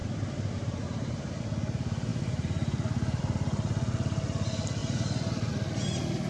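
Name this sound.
vehicle engine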